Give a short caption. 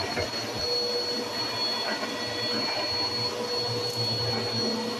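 Upright bagless vacuum cleaner running steadily while it is pushed over carpet, its motor giving a constant high whine over a low hum.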